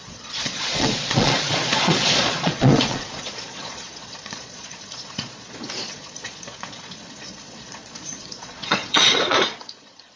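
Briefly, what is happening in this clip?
Tap water running into a kitchen sink while things are washed in it, with dishes and utensils clattering.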